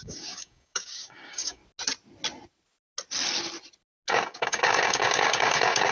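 Spatula scraping a stainless steel mixing bowl: a few short, scattered scrapes, then a dense run of quick scrapes lasting about two seconds, starting about four seconds in.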